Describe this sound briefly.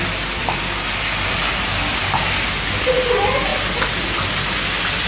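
Wooden pestle mashing a wet chopped tomato salad in a clay bowl, with a few short knocks of wood on clay, over a steady hiss.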